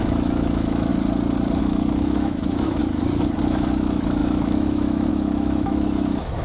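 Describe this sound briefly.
Bajaj Pulsar 220 motorcycle's single-cylinder engine running as the bike is ridden on a dirt track.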